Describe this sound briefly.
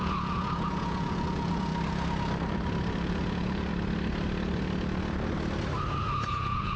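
Rental kart engine running under load, heard on board, its pitch rising and falling as the driver accelerates and lifts for corners.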